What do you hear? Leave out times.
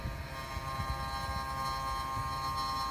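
S-300-E double-side cashmere splitting machine running as double-faced cashmere cloth is fed through its blade to be split into two layers: a steady mechanical whine of several held tones.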